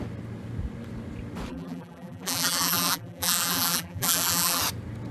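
Aerosol can of spray adhesive sprayed in three short bursts of hiss, each under a second, starting about two seconds in.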